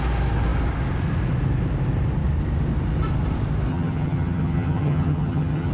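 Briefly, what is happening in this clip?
Riding a motorcycle through city traffic: a steady heavy rumble of engine and wind.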